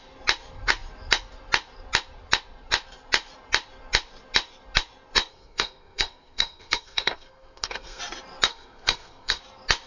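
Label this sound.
hammer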